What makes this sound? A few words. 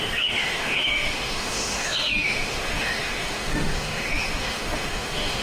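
bird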